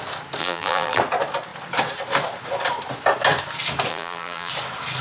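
Hands pressing and smoothing foil-faced heat insulation onto the underside of a car bonnet: irregular crinkles, rubs and taps, the sharpest about three and a half seconds in, over a faint low steady hum.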